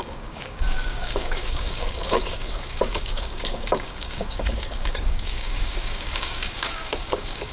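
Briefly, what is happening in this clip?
Knives and forks clicking and scraping on plates as people eat, scattered sharp clinks throughout.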